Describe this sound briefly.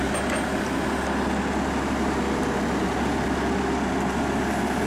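Diesel engine of an excavator running steadily under load as its bucket and blade push dirt.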